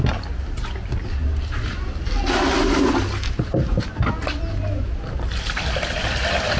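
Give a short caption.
Water running and splashing as a cooking pot is washed, with a few short knocks of the pot along the way.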